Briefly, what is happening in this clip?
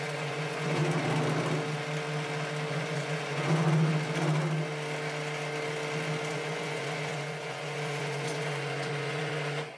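Milling machine spindle motor starting up and running steadily with an end mill cutting into a metal part.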